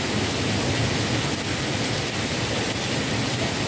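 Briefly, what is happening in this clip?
Heavy rain pouring down steadily through a leafy tree and onto a waterlogged lawn and street, an even, unbroken hiss.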